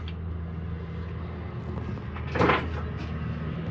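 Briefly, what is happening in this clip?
Scattered clicks and knocks of hand work on parts.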